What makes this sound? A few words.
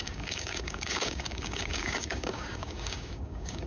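plastic wrapper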